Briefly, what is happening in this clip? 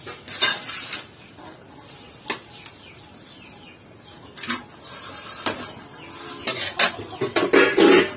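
Metal ladle and utensils clinking and knocking against an aluminium pot of pickle mix, in scattered sharp strikes.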